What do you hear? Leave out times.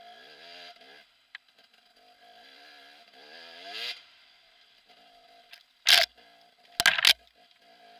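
KTM 300 EXC's 300cc two-stroke single engine running on a rough trail, its revs rising and falling constantly with the throttle.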